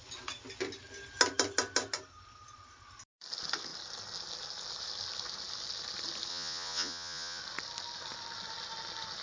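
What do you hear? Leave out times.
A spatula knocking and scraping against a honeycomb-textured wok as bitter melon and pork are stirred, in quick uneven clatters.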